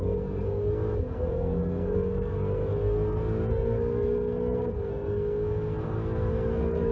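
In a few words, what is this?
car engine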